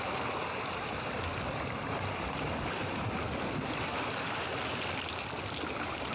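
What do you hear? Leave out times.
Water washing and splashing against shoreline rocks, a steady rushing noise broken by a few brief knocks.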